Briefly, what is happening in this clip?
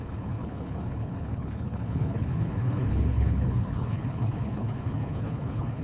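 Caterpillar C13 ACERT diesel engine of a NABI 40-SFW transit bus, heard from on board, running steadily.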